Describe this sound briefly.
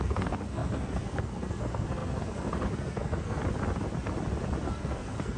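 Boat engine running steadily, with wind rushing over the microphone.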